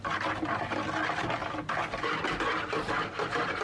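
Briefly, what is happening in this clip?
Wire whisk beating soapy water in a plastic bowl.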